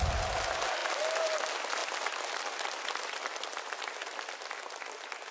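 Studio audience applauding, the clapping slowly dying away.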